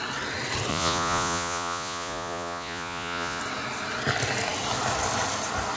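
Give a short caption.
Vacuum cleaner running, its hose and nozzle tool drawn over carpeted stairs: a steady rush of air whose tone keeps rising and falling as the nozzle works the carpet, with scattered clicks of beads and sequins being sucked up the hose.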